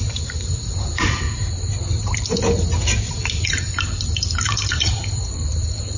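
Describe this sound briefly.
A ladle dipping into a pot of curry and lifting it out, with thick liquid slopping and dripping.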